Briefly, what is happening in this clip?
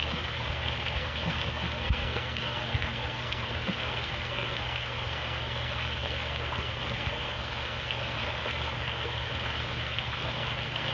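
Tiered garden fountain splashing steadily.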